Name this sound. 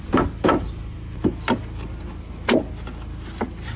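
angle grinder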